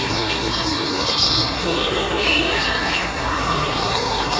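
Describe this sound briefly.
Wild garden birds singing and chirping, with short repeated high phrases following one another throughout over a faint steady low hum.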